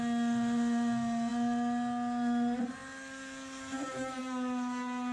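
Cordless drill running under load as it drills into a bus's metal roof frame: a steady whine whose pitch dips briefly about two and a half seconds in, again a second later, and near the end.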